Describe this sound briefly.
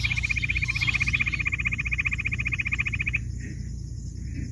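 Jungle bush quail calling: scattered sharp chirps and rapid ticking notes.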